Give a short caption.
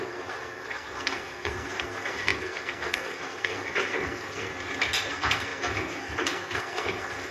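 Irregular light metallic clicks and taps of a wrench working on the discharge-valve fitting of a hand-operated grease pump, as the valve is being unscrewed.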